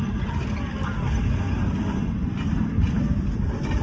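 Steady low outdoor rumble with wind buffeting the microphone, with a few faint ticks.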